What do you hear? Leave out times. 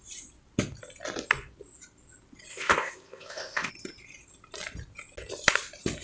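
Dry pure-cement balls crumbling and crushing in bare hands, with lumps and powder falling into a heap of cement dust.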